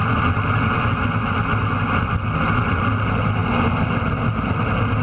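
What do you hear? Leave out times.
Motorcycle riding at a steady cruising speed on the open road: a constant low engine drone under rushing wind noise.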